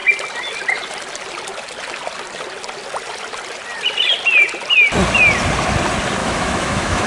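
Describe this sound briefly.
Masala-coated murrel fish steaks sizzling in shallow oil in an iron pan.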